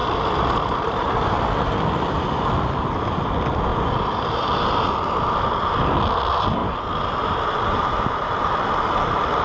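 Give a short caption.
Wind buffeting the microphone, mixed with the hard plastic rear wheels of drift trikes scraping and sliding over asphalt at speed downhill. The noise is loud and steady throughout.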